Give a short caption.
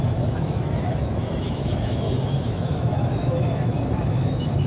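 Busy street noise: a steady low rumble of passing traffic.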